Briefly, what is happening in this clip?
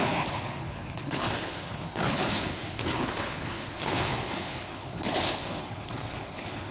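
Badminton rackets striking a shuttlecock back and forth in a rally.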